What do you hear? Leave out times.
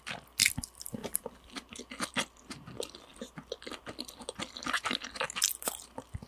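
Close-up eating sounds of a person chewing and biting raw salmon and tuna sashimi with rice, heard through a binaural microphone.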